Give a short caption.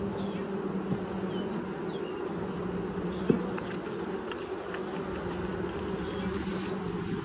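Honey bee colony humming steadily in an open Langstroth hive.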